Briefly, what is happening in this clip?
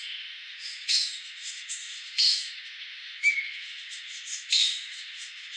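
Forest ambience: small birds chirping in many short, sharp calls, a few of them louder, over a steady high hiss.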